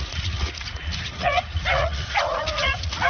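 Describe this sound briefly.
A pack of beagles giving tongue on a rabbit's trail.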